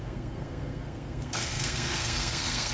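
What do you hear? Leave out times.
A steady low hum with a few light clicks and taps.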